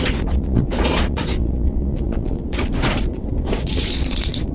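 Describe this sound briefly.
Plastic carrier bag rustling and crinkling as it is handled and pulled back over a cardboard box, in many short bursts.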